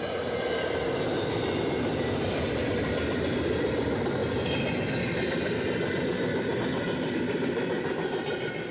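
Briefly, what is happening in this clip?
Freight train cars rolling past on the mainline.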